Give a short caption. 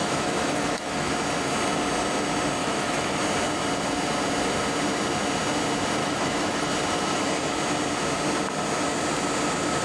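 Running noise inside an R32 subway car as it creeps slowly into a terminal station.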